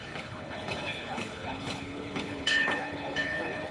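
A metal bell struck twice, about three seconds apart, each strike ringing out high and clear before fading, over the chatter of a crowd.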